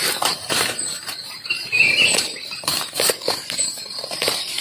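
A knife scraping and tapping in dry soil and leaf litter while wild mushrooms are dug out, with the leaves rustling and a scatter of sharp clicks, the loudest about two and a half seconds in.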